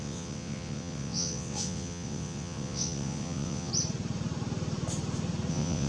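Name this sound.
bird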